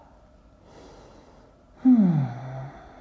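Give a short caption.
A woman breathing audibly and deeply.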